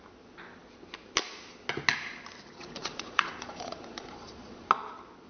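Plastic Play-Doh tub being opened and handled: a handful of sharp plastic clicks and taps, the loudest about one and a half seconds in and near the end.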